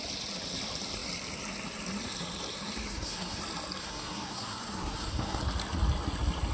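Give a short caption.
Water spilling steadily over a small concrete weir into a pool: a continuous rushing splash.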